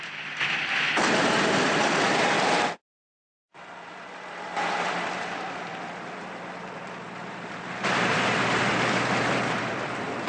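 Audience applauding in a large hall. The applause swells louder twice and breaks off completely for a moment a little over two and a half seconds in.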